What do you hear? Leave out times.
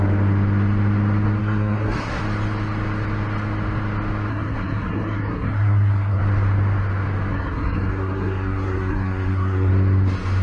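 COBB Stage 3–tuned Ford Focus ST's turbocharged 2.0-litre four-cylinder engine heard from inside the cabin under way, with a steady low drone. Its pitch climbs slowly through several long pulls.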